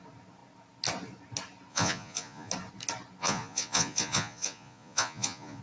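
A quick, irregular run of about fourteen faint clicks, starting about half a second in and stopping a second before the end, against near silence.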